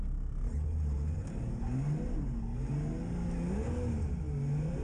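Nissan Patrol Y60's engine heard from inside the cab, revving up and down several times under a heavy low rumble as the truck works its way over off-road ground.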